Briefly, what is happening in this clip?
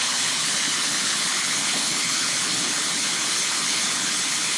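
Glassworking bench torch flame hissing steadily.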